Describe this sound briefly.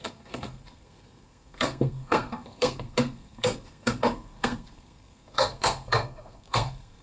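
Lever switches on a Technics SU-Z2 amplifier's front panel flipped back and forth by hand, a string of sharp mechanical clicks.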